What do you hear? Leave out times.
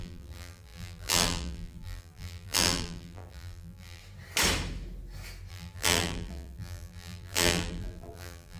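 Loaded barbell with 20 kg bumper plates, 100 kg in all, hitting a wooden lifting platform at the bottom of each deadlift rep.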